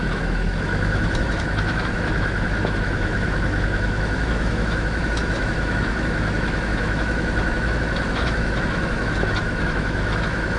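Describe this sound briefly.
Land Rover Defender 90's Td5 five-cylinder turbodiesel running steadily at low speed, crawling over a rocky track. A constant high whine sits over the engine note, with scattered clicks and knocks throughout.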